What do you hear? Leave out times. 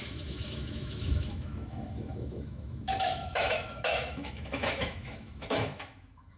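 Kitchen tap running into a stainless-steel sink while steel idli mould plates are rinsed, the water coming in stretches, with metallic clinks and clatter as the plates knock together.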